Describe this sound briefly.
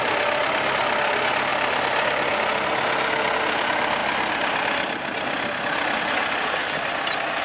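Massey Ferguson 165 tractor's engine working steadily under load, pulling a three-furrow plough through the soil.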